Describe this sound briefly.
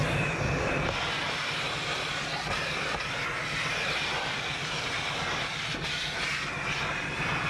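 Vacuum hose nozzle sucking air as it is worked over the floor in the back of a Jeep: a steady rushing hiss with a faint high whine.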